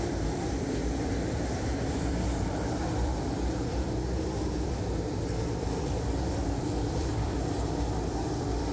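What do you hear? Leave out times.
A field of dirt late model race cars with V8 engines running at racing speed on a dirt oval. Their engines blend into one loud, continuous sound whose pitch keeps rising and falling.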